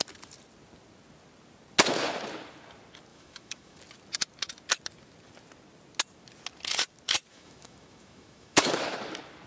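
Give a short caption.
Robinson Armament XCR 5.56 mm rifle fired one shot at a time with M193 ammunition straight out of a covering of sand, each shot sharp and echoing.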